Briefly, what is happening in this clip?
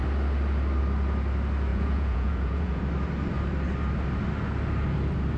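Steady low rumble of wind on a mountain biker's action-camera microphone, mixed with the bike rolling off the chairlift and across a wooden deck and gravel.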